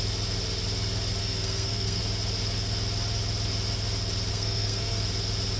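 1992 Toyota 4Runner engine idling steadily with the air conditioning switched on, while the system is charged with R-134a.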